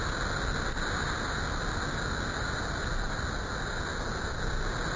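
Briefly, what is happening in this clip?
Large storm swell breaking heavily into whitewater, a loud steady roar of surf.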